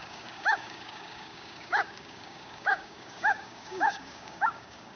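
A dog barking repeatedly: about eight short barks at uneven intervals, roughly one every half second to a second.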